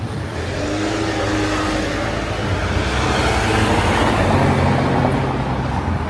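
A road vehicle passing by: its noise swells for about four seconds, then fades.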